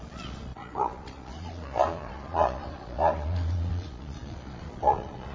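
A dog yipping: six short, high barks about a second apart.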